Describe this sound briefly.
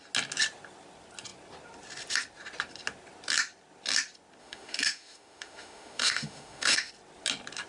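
Kitchen knife chopping bell peppers on a cutting board: irregular sharp knocks of the blade striking the board, some in quick runs of several strokes.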